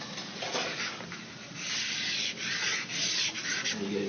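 Soft pastel stick rubbing and scraping across drawing paper in a series of short, scratchy strokes.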